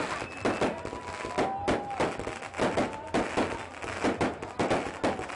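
Aerial fireworks bursting in quick succession: a steady string of sharp bangs, several a second, with a brief whistle about half a second in.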